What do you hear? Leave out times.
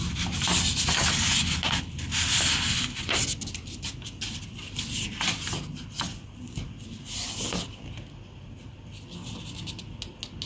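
Hands handling a hardback book: pages riffled and turned with papery rustling, and hands rubbing against the cover, broken by scattered sharp knocks and clicks.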